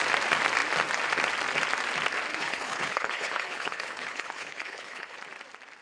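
Audience applauding in a cinema hall, a dense clapping that fades out gradually over the last few seconds.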